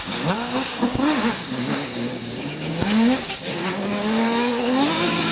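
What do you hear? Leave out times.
Rally car engine revving hard, its pitch repeatedly climbing and dropping as it runs up and changes gear, over a hiss of tyre and road noise.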